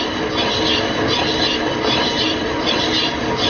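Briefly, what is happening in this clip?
Old line-shaft-driven flat-belt lathe running, its tool taking a facing cut on a large metal wheel turning on an arbor.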